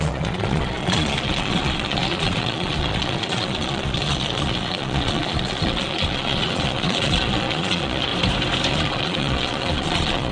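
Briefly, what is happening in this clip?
Electric açaí pulping machine running steadily while beating bacaba fruit into pulp.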